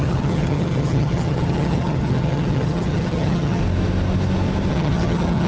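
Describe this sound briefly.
Cessna's piston engine and propeller droning steadily inside the cabin, with a low even hum under rushing air noise, on final approach to land.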